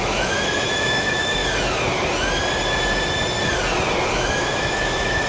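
Ship's engine-room machinery running: a steady mechanical noise with a high whine that rises, holds and falls about every two seconds.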